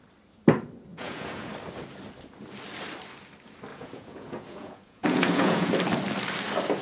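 A single knock, then chopped charcoal rattling and clattering through a wooden screening box as it is worked. The clatter breaks off briefly and comes back louder about five seconds in.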